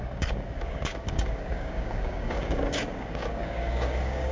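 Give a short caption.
Road traffic passing close by.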